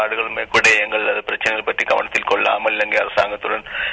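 A man speaking without a break, his voice thin and narrow as over a telephone or radio line.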